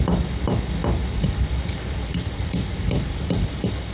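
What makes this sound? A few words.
clay crushing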